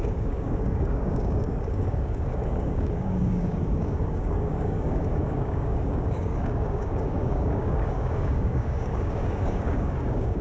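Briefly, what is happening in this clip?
Steady rush and rumble of wind buffeting an action camera's microphone while riding an e-bike.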